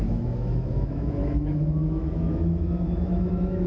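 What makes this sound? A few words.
tram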